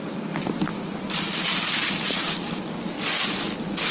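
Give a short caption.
Rustling, crinkling handling noise in several stretches, with a few sharp clicks and taps.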